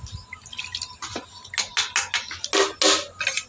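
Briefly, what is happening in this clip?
Steel ladle clinking and scraping against a steel pot of milk cooking down into rabri, in several short bursts of quick metallic taps.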